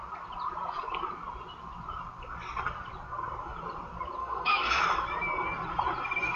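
Wild birds calling in the bush: scattered short high chirps over a steady background hiss, with a louder cluster of calls about four and a half seconds in followed by two short whistled notes.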